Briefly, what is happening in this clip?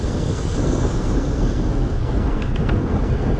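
Steady low rumble of wind buffeting the microphone while cycling along a road, with road noise underneath.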